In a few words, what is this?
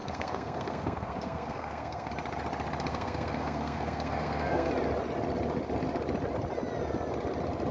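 boat engine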